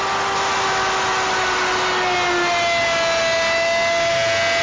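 Sears Craftsman handheld router running at full speed with a steady high whine as its bit cuts a slot into the wooden surfboard for a fin box.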